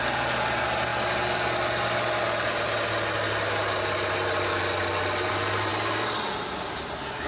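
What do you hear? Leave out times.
Tractor engines working under load on a pulling track.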